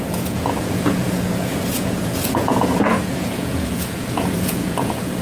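Small knife cutting garlic cloves over a wooden bowl: scattered light clicks and taps, with a small cluster about two and a half seconds in and another near the end. A steady low hum runs underneath.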